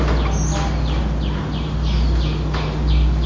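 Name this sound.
bird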